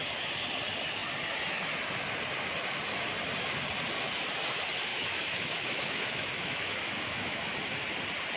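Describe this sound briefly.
Sea waves washing onto a beach.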